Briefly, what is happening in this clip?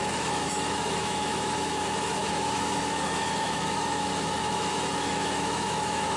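Deutz Agrotrac 610 tractor engine running steadily under load while pulling a disc harrow, with a steady whine over it.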